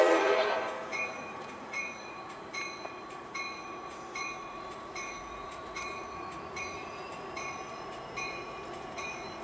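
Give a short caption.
Nathan K5LA five-chime air horn on an EMD F59PHI locomotive blowing as the train approaches.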